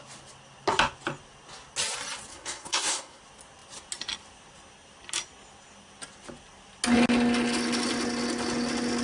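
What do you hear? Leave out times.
A few knocks and clatter.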